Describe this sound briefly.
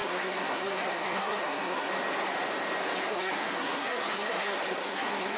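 R62A subway train running into an underground station platform.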